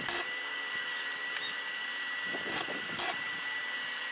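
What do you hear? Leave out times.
Stick welder tack-welding a steel bracket onto a motor stator: about a dozen short, sharp bursts as the electrode strikes and arcs, scattered irregularly. A steady high whine underneath.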